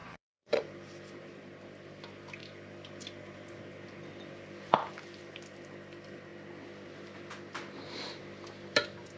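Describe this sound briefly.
A metal ladle clinking and scraping against an aluminium Afghan kazan and a plate as thick vegetable stew is stirred and served out, about a dozen sharp knocks scattered through, with wet spoon sounds between them. Under it runs a steady low hum.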